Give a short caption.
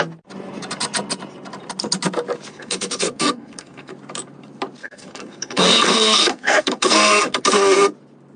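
Cordless drill boring into a hardwood table leg, run in short bursts with pauses between.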